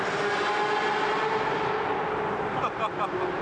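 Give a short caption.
A Ferrari sports car's engine accelerating hard through the gears several times, each run a rising pitch that drops at the upshift, over tyre and road noise.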